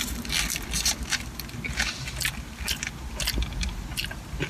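A person chewing a mouthful of bacon cheeseburger, with irregular small wet mouth clicks and crunches.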